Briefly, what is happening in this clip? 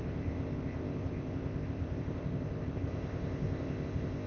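Steady cabin noise of a Bombardier CRJ-900 regional jet climbing out after takeoff, from its two rear-mounted GE CF34 turbofans, heard inside the cabin, with a steady low hum underneath.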